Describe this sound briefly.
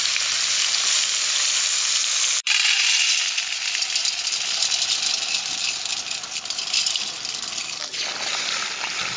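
Bitter gourd slices sizzling as they fry in hot mustard oil.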